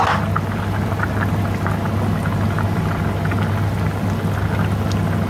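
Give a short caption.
A pot of curry simmering, with small bubbling pops over a steady low hum.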